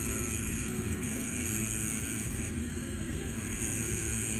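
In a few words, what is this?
tattoo machine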